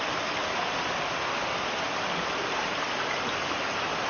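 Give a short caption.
Water running over and between rocks in a small forest stream, a steady, even rushing.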